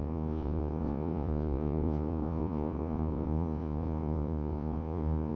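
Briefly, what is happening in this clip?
London Underground tube train running at speed, heard from inside the carriage: a steady, loud rumble of wheels and track with a few scattered clicks.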